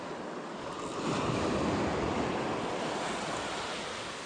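Small waves breaking and washing over shoreline rocks, swelling about a second in and then slowly easing, with wind buffeting the microphone.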